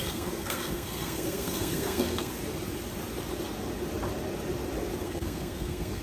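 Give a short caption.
Yellow noodles (mee goreng) sizzling and frying in a wok while a metal ladle stirs and tosses them, scraping and clinking against the wok now and then.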